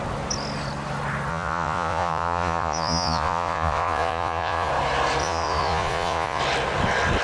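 Steady jet aircraft noise: a low hum with a broad rushing sound that swells about one and a half seconds in and holds. A bird gives a short falling chirp every two to three seconds.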